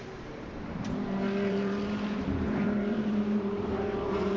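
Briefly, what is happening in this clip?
GT3 race cars running at speed, with the BMW M4 GT3's turbocharged straight-six among them and several engine notes heard at once.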